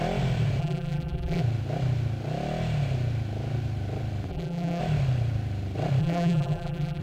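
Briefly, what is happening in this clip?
ATV engine revving up and down over and over, its pitch swelling and falling in quick succession; it starts suddenly.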